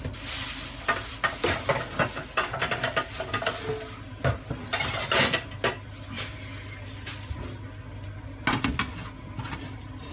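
Kitchen cookware clattering as it is handled: pans and utensils knock and scrape together in a run of irregular clicks, then a single sharp knock about eight and a half seconds in as a nonstick frying pan is set down on the glass induction cooktop.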